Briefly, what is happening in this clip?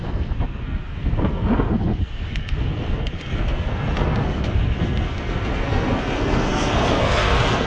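Wind buffeting an action camera's microphone during a bicycle ride.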